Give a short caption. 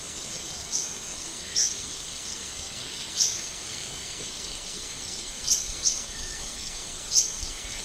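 Insects calling in a steady high drone.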